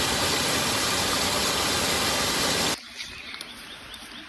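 Small woodland stream splashing over a low rocky cascade, a steady rush of water that cuts off suddenly about three seconds in. After that only faint, quiet outdoor background is left, with a few light ticks.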